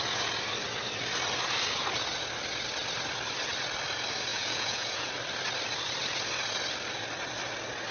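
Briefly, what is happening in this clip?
EGFKI high-velocity dog dryer blowing at about half power: a steady rush of air over a low motor hum, swelling and easing as the comb nozzle is worked through a pug's thick double coat.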